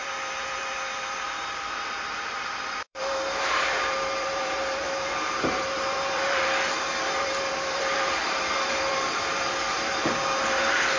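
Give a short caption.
BISSELL CrossWave HF3 cordless wet-dry vacuum running over a hard floor.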